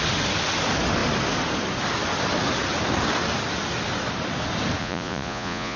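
A multi-storey apartment building collapsing after an earthquake: a loud, continuous roar of falling concrete and rubble that eases slightly near the end.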